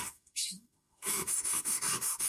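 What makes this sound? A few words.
file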